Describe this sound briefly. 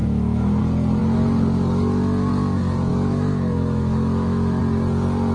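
Can-Am Outlander XMR 850 ATV's V-twin engine revving up and down, under load as it pushes through a flooded mud hole.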